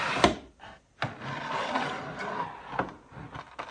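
Small clear plastic storage drawers being handled: a couple of sharp knocks as one drawer is pushed home, then a soft sliding rub as the next is drawn out, with a few light knocks near the end.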